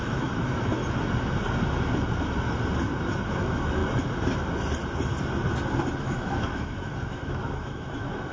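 Intermodal container wagons of a freight train rolling past on the near track: a steady rumble of wheels on rail, with light clicks now and then.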